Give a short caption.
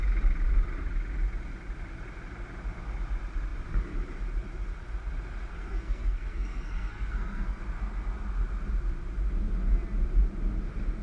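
Wind rumbling on the microphone of a camera carried on a moving road bicycle, over a steady rush of road and passing traffic noise, with a few louder gusts.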